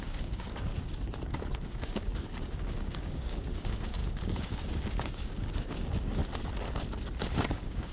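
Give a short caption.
Wind rushing over the microphone and the wide 29+ tyres of a Trek Stache 5 mountain bike rolling fast over dry leaves and dirt, with frequent clicks and rattles from the bike over bumps.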